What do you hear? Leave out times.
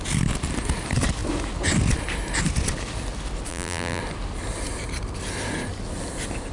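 Carving knife slicing thin shavings from an alder spoon blank in short, crisp strokes.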